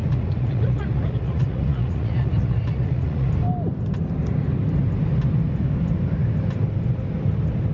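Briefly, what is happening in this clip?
Airliner cabin noise: a steady low rumble of engines and air, with faint passenger voices in the background.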